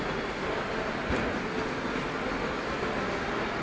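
Steady background din of a large indoor exhibition hall, with a single short knock just over a second in.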